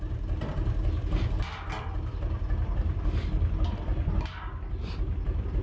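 A steady low engine rumble, like an engine idling, with a few short knocks and scrapes from a metal jerrycan being handled.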